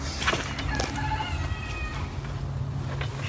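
A drawn-out animal call with a clear pitch, about a second long, over a low steady hum, with a few short knocks of handling.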